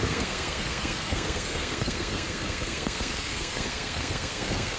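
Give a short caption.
Heavy rain and strong downburst winds, a steady rush of noise with low, shifting rumbling from gusts buffeting the phone's microphone.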